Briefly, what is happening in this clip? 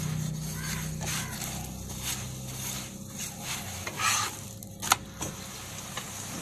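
Oil sizzling under a paratha on a hot iron tawa, with a steel spatula scraping and pressing the bread against the pan.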